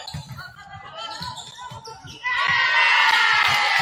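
A volleyball rally in a gym: dull thuds of the ball being played and feet on the court, with players calling out. About two and a half seconds in, loud, high-pitched cheering and shouting suddenly breaks out as the point is won.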